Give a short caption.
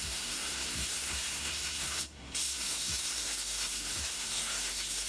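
Compressed air hissing hard from a compressor blow-gun nozzle, blasting dirt and cleaning fluid off the outside of a Nibbi PE24 carburetor.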